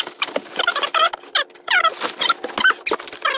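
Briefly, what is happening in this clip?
Bubble wrap being handled and pulled off a large wrapped item.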